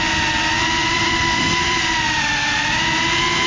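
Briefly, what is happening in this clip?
FPV drone's electric motors and propellers whining.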